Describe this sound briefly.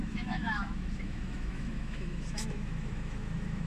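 Steady low engine and road rumble heard from inside a moving passenger vehicle, with faint, indistinct voices over it.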